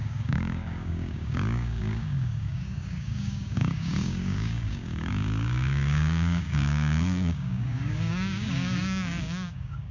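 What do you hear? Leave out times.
Enduro dirt bike engines revving hard along a dirt course. The engine pitch rises and falls over and over with throttle and gear changes.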